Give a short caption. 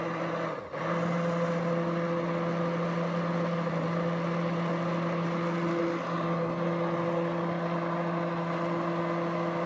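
Handheld stick blender running steadily in a crock pot of liquid-soap batter, giving a constant motor whine as it mixes the coconut and olive oils with the lye solution.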